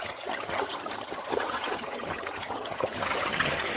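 Many fish splashing and slapping at a pond's surface in a dense, steady patter as they feed on thrown food.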